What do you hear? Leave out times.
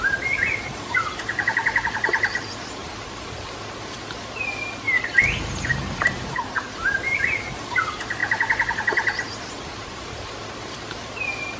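Birds chirping and trilling.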